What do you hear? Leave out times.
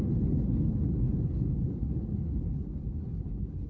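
Airbus A320 cabin noise on landing: a steady low rumble of engines and runway roll.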